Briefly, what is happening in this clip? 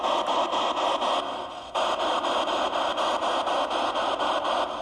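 Home-built ghost-hunting spirit box putting out a steady hiss of radio static.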